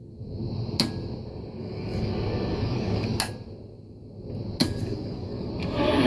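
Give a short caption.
1967–1972 GMC Delco AM radio with its broadcast gone, leaving only a faint low hum and hiss.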